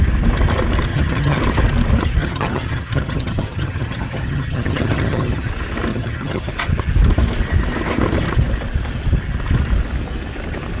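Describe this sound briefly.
Mountain bike descending a rough trail at speed: continuous tyre rumble and a dense clatter of the chain and frame over the bumps, with wind on the microphone.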